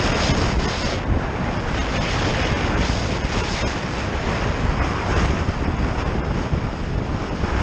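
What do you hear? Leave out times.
Steady wind rushing and buffeting over the microphone of a moving bike-mounted camera, a dense, loud noise with no clear engine tone.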